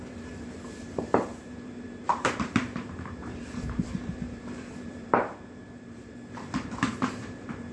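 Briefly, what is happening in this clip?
Scattered knocks and taps of a cricket bat and shoes on a tiled floor as a batter steps out and plays a defensive shot.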